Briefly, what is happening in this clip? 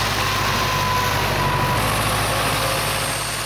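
Ursus tractor's diesel engine running steadily under load while driving a rotary mower, growing louder as it comes closer.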